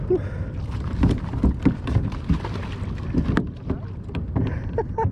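Wind rumbling on the microphone, with irregular knocks and clicks of gear handled against a plastic sit-on kayak while a fish is landed. A few short voice sounds come near the end.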